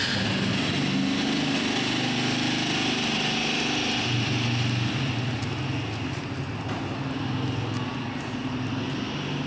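A motor vehicle running: an engine hum with road noise that starts suddenly, is loudest about a second in, then slowly fades.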